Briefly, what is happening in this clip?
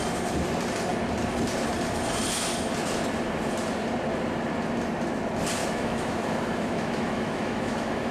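Cabin noise of a Scania K230UB bus under way: the Scania DC9 diesel engine and ZF Ecomat automatic transmission running at a steady hum, with road noise and a few brief hissing sounds over the top.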